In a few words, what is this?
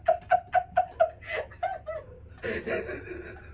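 laughter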